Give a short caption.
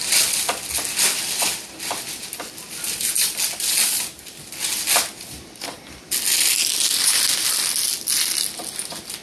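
Plastic packaging crinkling and rustling in irregular bursts as it is handled.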